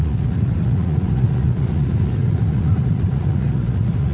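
Steady low rumble of a Boeing 777's engines and rushing air, heard inside the passenger cabin during landing.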